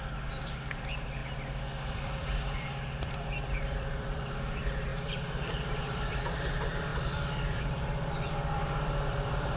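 Distant WDP4D diesel locomotives, with two-stroke EMD engines, approaching: a low, steady engine drone that grows gradually louder. Small birds chirp lightly in the background.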